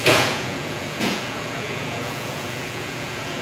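Steady low hum of machinery and ventilation in a railway ferry's enclosed train deck, with two loud knocks about a second apart near the start.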